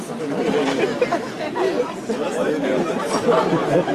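Many overlapping voices of a crowd chattering, with no one speaker standing out.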